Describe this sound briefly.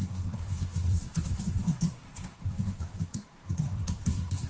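Typing on a computer keyboard: a fast, continuous run of keystrokes.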